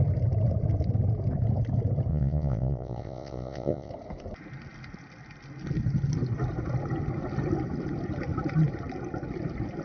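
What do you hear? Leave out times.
Scuba diver breathing through a regulator underwater.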